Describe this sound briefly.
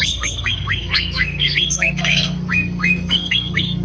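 Cucak mini songbirds singing.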